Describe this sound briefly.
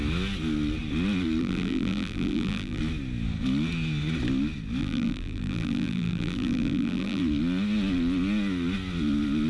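Dirt bike engine revving up and down as it is ridden hard on a motocross track.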